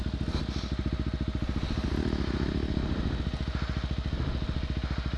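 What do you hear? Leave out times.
Motorcycle engine running steadily with rapid, even firing pulses.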